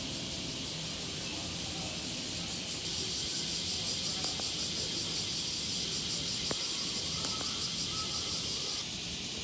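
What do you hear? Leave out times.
Cicadas singing in chorus.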